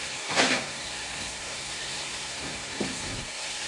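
Steady hiss of steam from a steam locomotive, with two short, louder bursts, about half a second in and again about three seconds in.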